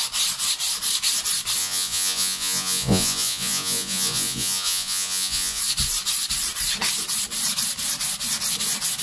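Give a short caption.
120-grit sandpaper rubbed by hand in quick back-and-forth strokes along a wooden axe handle, sanding off dirt and grime with the grain.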